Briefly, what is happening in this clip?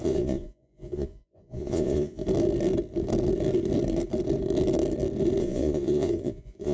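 Fingers and nails scratching and rubbing directly on a microphone's head.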